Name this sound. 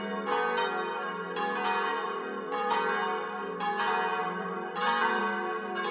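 church bells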